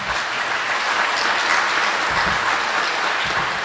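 Audience applauding steadily, tapering off near the end.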